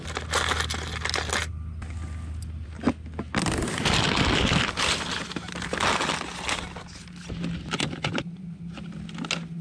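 Stiff plastic tackle packaging crinkling and clicking as it is handled and opened, with a louder stretch of rustling lasting about a second, about three and a half seconds in.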